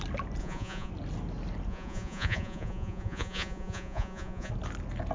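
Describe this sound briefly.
A sea otter biting and crunching through a crab's shell.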